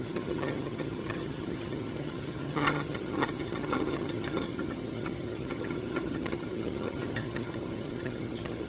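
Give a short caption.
Steady low hum of aquarium equipment.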